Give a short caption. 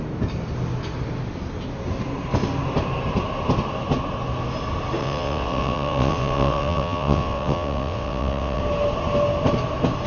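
Waratah double-deck electric train moving through the station.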